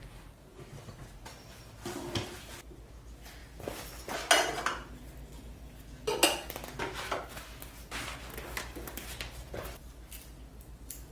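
Dishes and cutlery being handled and set down: a series of clinks and knocks, some with a short ring, the loudest about four and a half and six and a half seconds in.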